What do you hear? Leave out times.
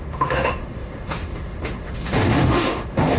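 A hand file stroked across the cutter teeth of a chainsaw chain to sharpen them. There are several short rasping strokes with pauses between them, the strongest coming in two groups.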